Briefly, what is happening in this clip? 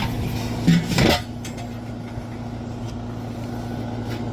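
Metal lid of a Weber kettle grill being set on: a light knock.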